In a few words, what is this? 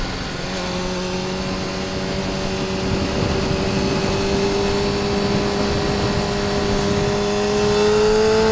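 motorcycle engine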